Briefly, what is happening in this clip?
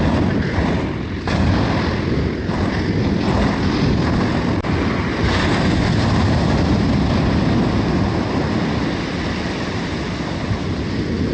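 Sea waves breaking and washing up a shingle beach, with wind buffeting the microphone.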